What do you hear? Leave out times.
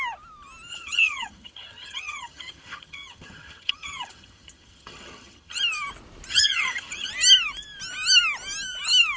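Several young kittens crying, a stream of short, high meows that rise and fall in pitch. They come in bouts, often overlapping, with brief lulls between. These are the cries that can draw a feral mother cat back to her litter.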